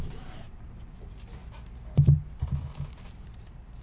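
Trading cards and pack wrappers rustling and scraping as they are handled, with small clicks and one loud dull thump on the table about two seconds in.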